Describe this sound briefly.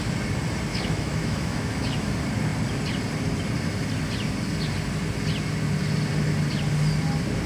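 Outdoor ambience.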